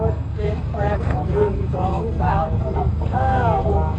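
A man's voice calling out to dancers, talking or counting the beat, over a steady low rumble.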